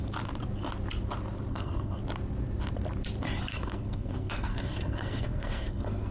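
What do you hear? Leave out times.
Close-miked chewing and crunching of a mouthful of spicy Wai Wai noodle mix and crisp lettuce, with many sharp crunches scattered throughout, over a steady low hum.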